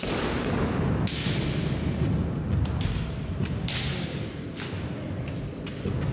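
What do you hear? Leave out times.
Kendo bout.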